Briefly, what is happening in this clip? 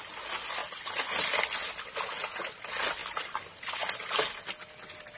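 A keep net of live tilapia being hauled up out of the water: irregular splashes, drips and sharp knocks as the fish flap in the mesh against the raft.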